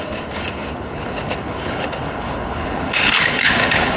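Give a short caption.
Hard plastic clicking and knocking as a plastic cover under a car's fuel filter is handled and pushed into place.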